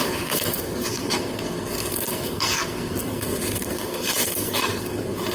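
Small craft scissors snipping through cardstock: a handful of short, crisp snips spread out, as the corners are trimmed off the tabs of a folded box template.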